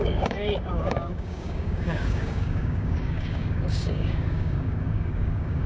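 Handling noise from a camera being repositioned inside a car: two sharp clicks about half a second apart near the start, with a few murmured words. A steady low rumble of the car cabin runs underneath.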